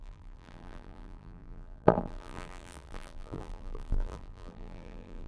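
Carburettor parts and tools being handled on a workbench: a sharp knock about two seconds in, then rubbing and scuffing with a few more knocks.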